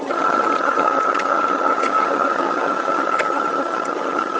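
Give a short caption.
A hand screwdriver working the terminal screws of an electrical sub-meter, heard as a few faint clicks, over a steady mechanical hum.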